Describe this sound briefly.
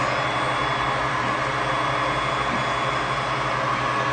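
Geeetech A10 3D printer running a print: a steady whir from its cooling fans, with a few faint steady whining tones from the machine's motion.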